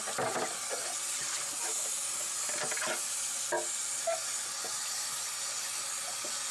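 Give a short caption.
Bathroom faucet running steadily into the sink, an even hiss of water.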